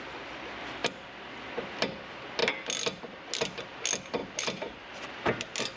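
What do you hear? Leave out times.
Hand ratchet wrench clicking in short runs as bolts on a front brake caliper are turned.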